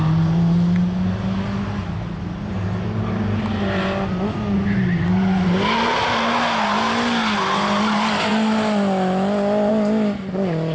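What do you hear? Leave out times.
Audi A3 Quattro driven hard through tight bends: the engine's revs climb and fall over and over as the throttle is worked, with tyres squealing through the corners.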